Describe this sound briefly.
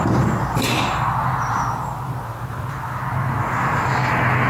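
Scattered footsteps and light knocks on a flagstone floor.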